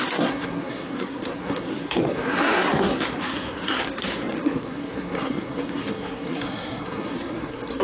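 A sandwich being bitten into and chewed, with its paper wrapper crinkling in the hands. Scattered small crunches and rustles, the loudest about two and a half seconds in.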